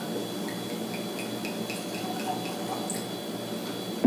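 Whiskey being poured from a bottle into a tasting glass: faint gurgling blips, about four a second, that stop about three seconds in.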